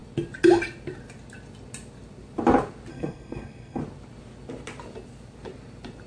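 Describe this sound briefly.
Measuring cup knocking and tapping on the rim of a glass mason jar while ketchup is scraped out of it with a silicone spatula.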